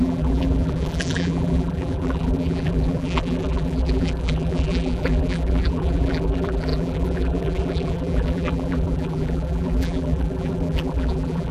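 A person biting and chewing a fried chicken sandwich close to the microphone, with small irregular crunches and mouth clicks over a steady low hum.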